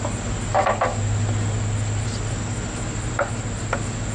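Steady high-pitched insect chirring, crickets, over a low steady hum. A few short light knocks cut through it: a small cluster about half a second in and two more later.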